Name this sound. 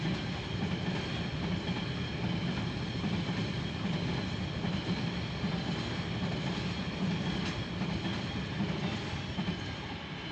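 freight train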